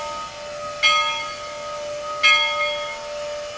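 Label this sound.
steam locomotive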